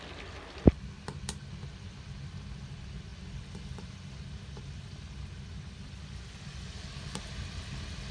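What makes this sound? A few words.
deep frying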